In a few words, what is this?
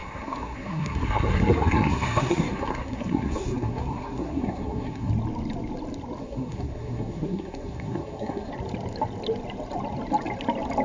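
air bubbles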